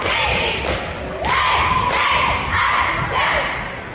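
Cheerleading squad shouting a cheer in unison, short rhythmic calls with thuds on the beat.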